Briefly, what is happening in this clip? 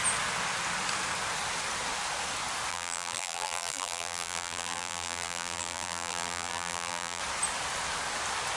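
Small stream running steadily over gravel.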